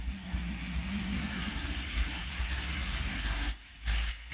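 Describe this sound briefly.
Race car engine running hard at racing speed, heard on board through heavy wind and road rumble; the engine note rises and falls with throttle and gear changes, with a couple of brief sudden dips in level.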